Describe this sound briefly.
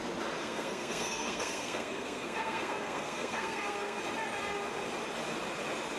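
Retired New York City subway cars rumbling into an underground station on curved track. Their wheels squeal in several long, high tones, some gliding upward, before the cars run past the platform with a steady clatter.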